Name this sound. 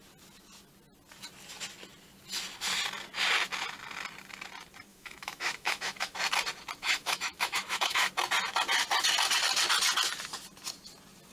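scissors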